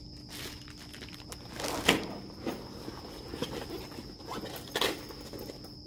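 A leather-like soft carrying case being opened and rummaged through by hand: scuffing and rustling with a few sharp knocks, the loudest about one and a half seconds in and again about four and a half seconds in. A faint steady high whine runs underneath.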